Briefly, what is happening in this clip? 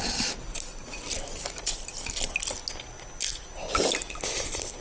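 Close-miked chewing and biting of baked bread with a sausage and cheese topping, with many small crunches and wet mouth clicks throughout.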